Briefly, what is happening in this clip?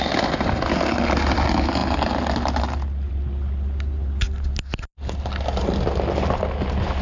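Wind buffeting the microphone over the steady low hum of a pickup truck's engine idling.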